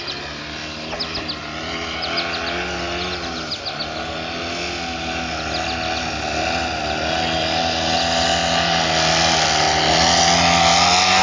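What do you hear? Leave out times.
Desert Aircraft DA-100 twin-cylinder two-stroke gas engine and propeller of a giant-scale MX-2 aerobatic RC plane in flight, as the throttle is worked.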